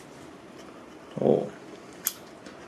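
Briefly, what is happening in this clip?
Light metal clicks and clinks, a dozen or so at uneven intervals, of a wrench working the adjuster of an S&S Quickee adjustable pushrod as it is turned out a counted number of turns to set lifter preload.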